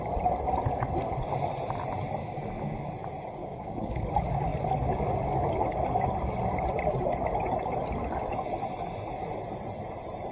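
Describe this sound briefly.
Scuba diver breathing through a regulator underwater.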